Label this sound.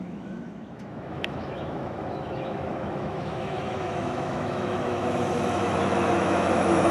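fire truck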